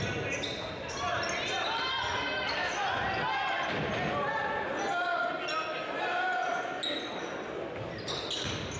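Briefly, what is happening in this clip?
Basketball game sounds in a large gym: a basketball dribbled on the hardwood court, with the voices of players and spectators calling and chattering throughout, all echoing in the hall.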